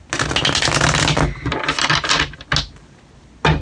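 Tarot cards being riffle-shuffled: a fast rattle of cards falling together for about a second, then a sparser run of card flicks, and a single short tap near the end as the deck is squared.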